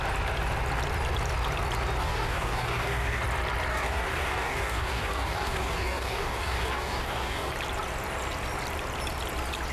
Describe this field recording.
Rivulet in the forest of Baden-Baden, tractor passing by